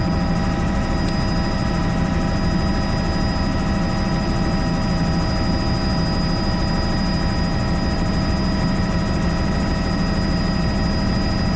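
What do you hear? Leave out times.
Helicopter in flight, its turbine engine and rotors running steadily and loud, heard from on board: a constant low rotor drone under a layered, unchanging turbine and gearbox whine.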